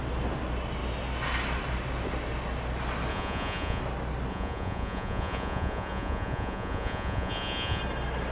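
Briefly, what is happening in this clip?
Steady low rumble of city road traffic, heard from beneath a concrete road bridge.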